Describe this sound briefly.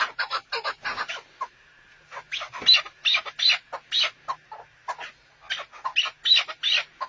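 Chukar partridges calling.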